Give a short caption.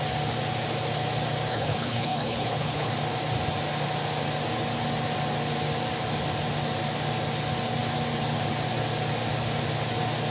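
Electric pedestal fan running: a steady whir with a constant low hum underneath.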